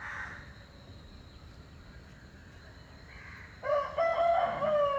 Soundscapes > Other
AMB-Morning,Rooster,Cricket,PeopleWalk,BikePass-Kathmandu,Nepal-11Jul2025,0446H
Morning ambience with rooster, cricket, crow, and other birds, people and motorbike passing - recorded with iPhone 14 internal microphone. Recorded in Satungal, Kathmandu, Nepal.
AMB, Bike, Cricket, Kathmandu, Morning, Nepal, People, Rooster, Walking